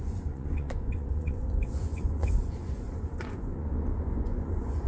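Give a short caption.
Steady low rumble of road and engine noise inside a moving car's cabin.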